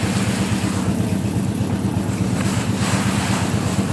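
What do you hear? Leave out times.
Construction machinery engine running steadily with a low, even drone and a hiss over it.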